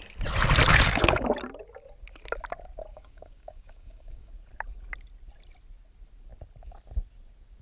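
Water splashing as the camera plunges into a shallow pool about half a second in, then muffled underwater bubbling and gurgling with scattered small clicks and pops.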